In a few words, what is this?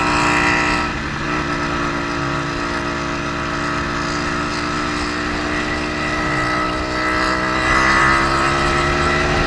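motorcycle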